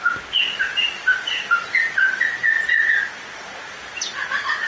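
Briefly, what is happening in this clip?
A caged bullfinch singing: repeated short bursts of quick, chirping whistled notes.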